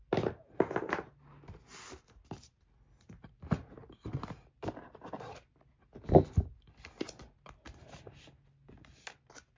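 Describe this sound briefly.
Paper and cardboard packaging being handled: a paper documentation envelope and card inserts rustling, sliding and scraping in irregular strokes.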